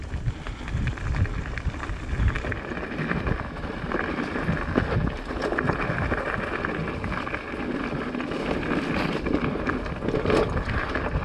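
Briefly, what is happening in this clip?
Mountain bike riding down a wet, greasy trail: a steady rumble of tyres over mud and rock with the bike rattling and knocking, and wind on the microphone.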